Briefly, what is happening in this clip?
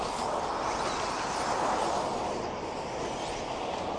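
Radio-controlled racing trucks running on a dirt track: a continuous rushing of motors and tyres that swells and fades as the trucks pass.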